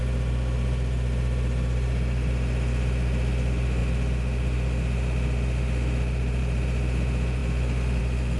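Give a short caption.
John Deere 317 skid steer's diesel engine starting cold below freezing after the glow plugs.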